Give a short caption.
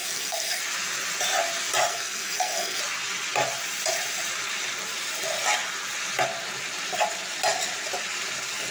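Chopped radish and radish greens frying in oil in a pan with a steady sizzle.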